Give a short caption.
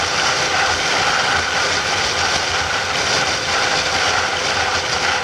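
Onboard riding noise from a motorcycle at steady road speed: wind rushing over the helmet over a steady engine drone.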